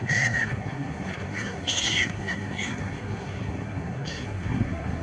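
Gulls calling: a few short, scattered cries over a steady low background rumble.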